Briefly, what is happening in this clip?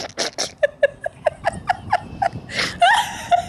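Person laughing.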